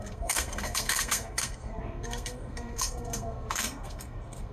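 Hard plastic parts of a Cosmic Fury Megazord action figure clicking against each other as they are handled and fitted together: a quick run of sharp clicks in the first two seconds, then two more near three and four seconds in.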